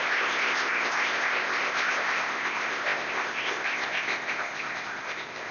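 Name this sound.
applause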